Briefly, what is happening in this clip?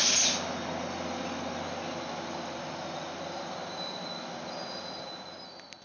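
A Metro-North train led by a BL20GH diesel locomotive rolls past close by and away, its wheels and cars making a dense rumble that slowly fades.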